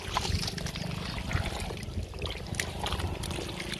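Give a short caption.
Hands digging and scooping through soft wet mud: irregular wet squelches and slaps, with water trickling.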